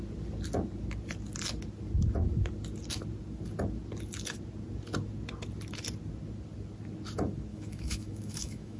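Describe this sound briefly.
Crisp scattered clicks and crackles from hands pressing and handling a silicone pop-it tray filled with glitter.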